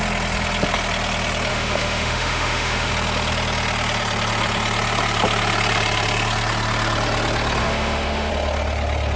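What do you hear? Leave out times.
Mahindra Scorpio's diesel engine running at a low crawl over a loose-stone track, fading in and growing louder as the SUV comes close.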